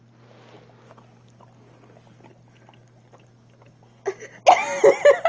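Boxer dog licking whipped cream off a girl's face: faint, scattered wet licking and smacking sounds, then, about four seconds in, a loud burst of laughter from the girl.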